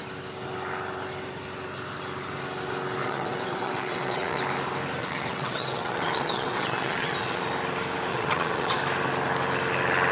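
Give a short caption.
Small birds chirping while the running of a miniature steam locomotive, a 2-6-2T tank engine, and its train grows steadily louder as it approaches.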